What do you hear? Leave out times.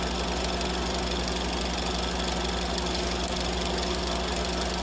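Film projector running: a steady mechanical clatter over a constant electrical hum.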